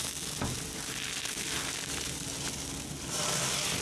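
Hot grilled tomahawk steaks sizzling as they are lifted off a very hot grill and laid on a wooden cutting board. The sizzle swells twice. One sharp knock about half a second in, as a steak meets the board.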